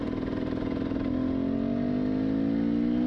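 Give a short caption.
Motorcycle engine running under way.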